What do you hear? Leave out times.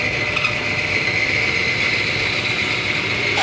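A power tool working a piece of wood.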